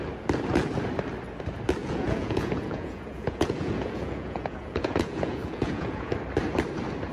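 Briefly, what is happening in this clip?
Fireworks going off in the sky above the town: many sharp, irregular bangs and crackles over a continuous rumble of more distant bursts.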